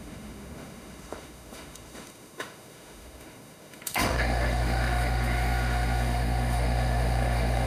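Electric bench vacuum pump switched on about three and a half seconds in, then running with a steady hum, pulling vacuum to leak-test a 4L60E transmission valve body's valve bores. Before it starts, only a few faint clicks of handling.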